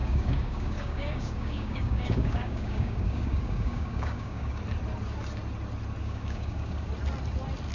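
Shuttle bus engine idling at the stop with its door open, a steady low rumble, while people talk close by.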